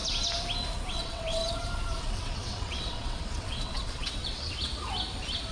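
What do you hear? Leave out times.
Several birds calling in the background.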